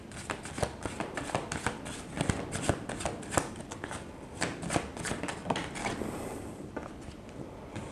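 A deck of oracle cards being shuffled by hand: a quick, uneven run of soft card slaps and flicks that thins out over the last couple of seconds.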